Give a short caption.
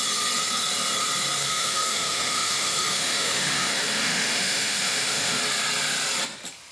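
Makita 9227C variable-speed grinder driving a 2.5-inch diamond core bit, grinding a hole through the rib of a concrete roof tile. It runs steadily with a faint whine.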